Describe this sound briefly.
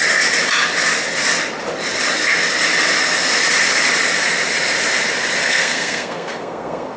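Vertical blinds being turned open and drawn aside along their headrail: clattering vanes with a few sharp clicks.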